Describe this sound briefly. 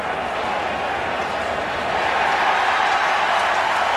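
Baseball stadium crowd.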